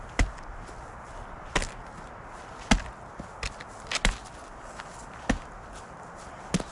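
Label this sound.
wood breaking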